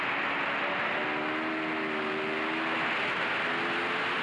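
Wind rushing over the microphone of a handlebar-mounted camera on a moving Aprilia Tuono V4 motorcycle, with the bike's V4 engine running faintly underneath, its pitch wavering a little.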